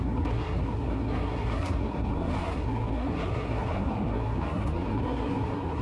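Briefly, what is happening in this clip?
X72500 diesel railcar running along the line, heard from the cab: a steady diesel drone with scattered sharp clicks from the track.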